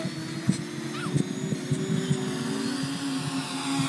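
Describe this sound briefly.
Parrot Anafi quadcopter's propellers whining steadily as it flies.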